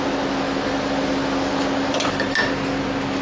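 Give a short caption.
A small hammer tapping on a small wooden box in two short runs of strikes.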